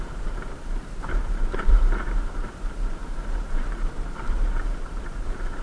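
Muffled riding noise of a Bajaj Pulsar NS 200 single-cylinder motorcycle on a rough dirt trail. A low rumble runs throughout, with a cluster of knocks and rattles from bumps about a second to two and a half seconds in.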